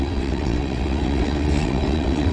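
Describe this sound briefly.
Freight cars of a long manifest train, tank cars and covered hoppers, rolling steadily past. Their wheels make a continuous rumble on the rails, with occasional sharp clacks.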